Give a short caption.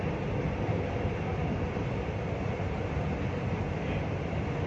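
Electric commuter train running steadily from inside the driver's cab, an even rumble of wheels and running gear on the track as it comes alongside a station platform.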